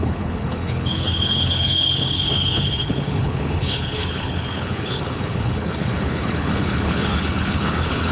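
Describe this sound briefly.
Auto-rickshaw engines running in slow city traffic, heard from a moving auto-rickshaw.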